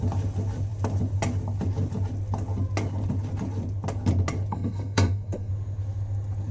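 Wooden spoon stirring thick masala gravy with cream in a steel pan, knocking and scraping irregularly against the pan, over a steady low hum.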